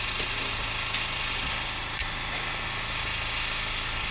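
Boat engine running at a steady low idle hum, with one sharp click a little past halfway.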